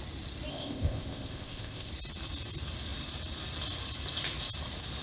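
Breaded trout fillets deep-frying in hot oil in a pot, a steady sizzle.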